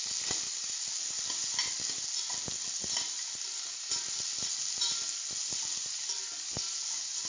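Chopped onions sizzling in hot oil in a stainless steel pressure cooker while a spatula stirs them, scraping and clicking against the metal many times.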